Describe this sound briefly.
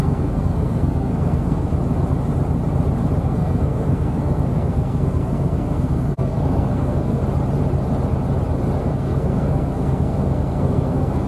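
Ship's diesel engine running steadily underway: a loud, even low drone with a fast, regular throb.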